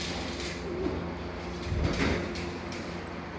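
Young black-winged kites giving a few faint, short, low calls while being fed meat in a wire-mesh cage, with soft rustling and a louder rattle about halfway through; a steady low hum runs beneath.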